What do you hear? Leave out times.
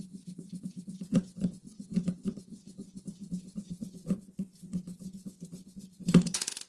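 Clicks, knocks and scraping of hard plastic and metal parts as the dismantled Bosch GWS 7-125 angle grinder's housing and switch assembly are handled, with two longer stretches of rapid rasping scrapes.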